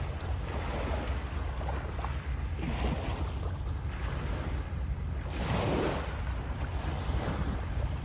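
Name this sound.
waves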